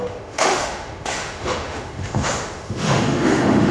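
Drywall knife scraping thin joint compound across the paper back of a drywall sheet in a few short strokes, each starting sharply and trailing off. The coat is kept thin so the water from the mud soaks in and softens the sheet for bending.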